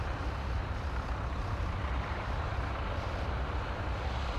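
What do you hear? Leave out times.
Fendt 724 tractor's six-cylinder diesel engine running steadily under load as it pulls a six-furrow plough through the field.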